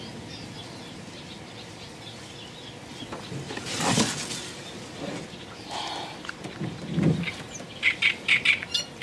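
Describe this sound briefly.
Small birds chirping.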